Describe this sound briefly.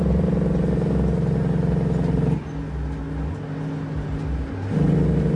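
Heavy truck's diesel engine heard from inside the cab, pulling loud and steady.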